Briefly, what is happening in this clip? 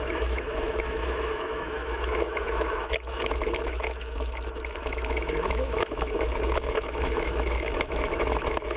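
Wind rushing over the microphone of a moving mountain bike, mixed with the rattle of the bike and its tyres rolling on a dirt singletrack.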